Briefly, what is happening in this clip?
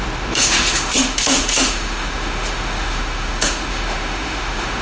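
Quick scratchy strokes and taps of a painting tool working paint on the palette and canvas.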